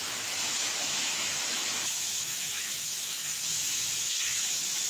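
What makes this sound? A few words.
rain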